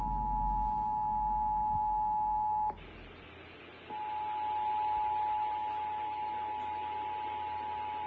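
Emergency Alert System attention signal (the 853 Hz and 960 Hz two-tone alert) from an FM radio's speaker, marking the National Periodic Test. The steady tone cuts out for about a second about two and a half seconds in, leaving only hiss, then comes back and holds.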